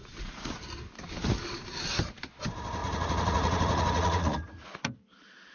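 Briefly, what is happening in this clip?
Ice-fishing gear being packed up: a plastic tote and shelter poles knocking and rustling, with sharp clicks.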